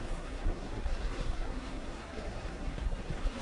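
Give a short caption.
Ocean waves washing against the rocks at the water's edge, with wind rumbling on the microphone.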